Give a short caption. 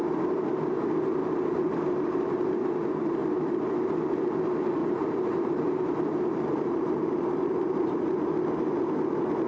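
Steady drone of an airliner cabin in cruise flight, the engine and airflow noise heard from a window seat. It holds an even, deep hum with no change.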